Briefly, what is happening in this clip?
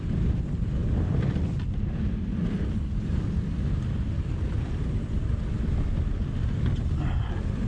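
Strong wind buffeting the microphone in a steady, loud rumble, over the sound of mountain bike tyres rolling along a wooden boardwalk.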